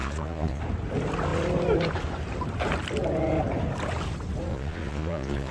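Fishing boat's engine running with a steady low hum, with three short pitched calls or voices, each under a second.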